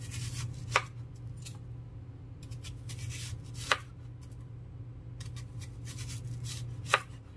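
A chef's knife slicing a whole onion into rounds on a wooden cutting board: a crisp crunch as each cut goes through, ending in a sharp knock of the blade on the board, three times about three seconds apart. A steady low hum runs underneath.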